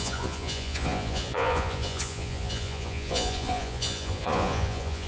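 Feet and hands on a ladder's metal rungs: scattered knocks and light metallic ticks as someone climbs onto it and starts down. There are two louder knocks, about one and a half seconds in and again about four and a half seconds in.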